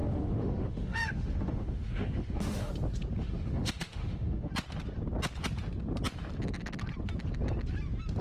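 Geese honking as they fly over, over a heavy low rumble of wind on the microphone, with several sharp cracks scattered through.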